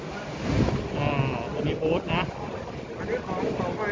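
A low rumbling noise on the microphone, strongest about a second in, under quiet talk.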